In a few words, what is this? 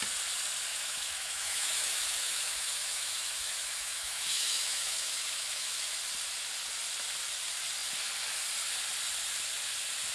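frying chicken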